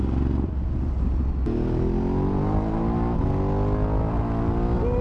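Ducati DesertX's 937 cc Testastretta twin-cylinder engine running under way, easing off briefly about half a second in and then pulling hard, its pitch rising steadily as it accelerates.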